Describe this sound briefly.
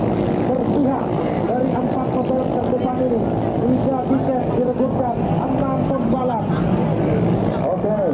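Several ketinting longtail racing boat engines of the 6–7 horsepower class running flat out, a continuous buzzing drone of overlapping engines whose pitches waver up and down.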